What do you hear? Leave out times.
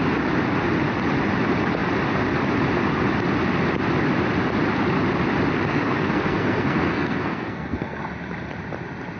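Cars driving through floodwater on a road, their tyres splashing and hissing through the standing water. Later, muddy storm runoff rushes and churns steadily over rocks and down a channel.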